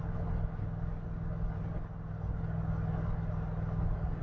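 Yamaha MT-07's 689 cc parallel-twin engine running at a steady speed while riding, under a steady rush of wind and road noise.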